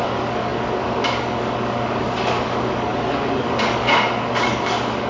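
Tape being pulled and wrapped around a bundle of split firewood: several short scraping pulls, with brief squeaks ('singing') about three and a half to four and a half seconds in, over a steady low hum.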